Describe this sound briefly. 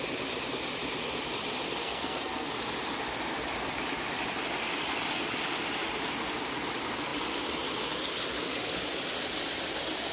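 Steady rushing noise of a mountain stream flowing over rocks, unchanging throughout.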